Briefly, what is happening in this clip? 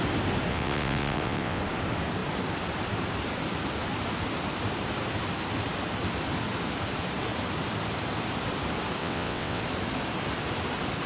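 Small river running over rocks, a steady even rush of water.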